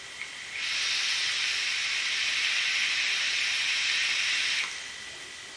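A vape dripper hisses steadily for about four seconds as air is drawn through it during one long pull while the coil fires, then stops abruptly.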